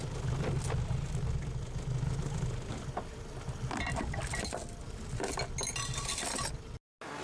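Honda 90 outboard motor idling low and steady, with a run of sharp clinks and knocks of hard objects in the second half. It cuts off suddenly about seven seconds in.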